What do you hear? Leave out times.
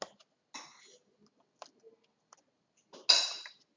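Clicks, taps and knocks of a Lenovo IdeaPad S410P laptop's lid and casing being handled.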